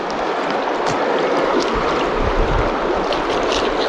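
Steady rushing of flowing river water, with a few faint clicks.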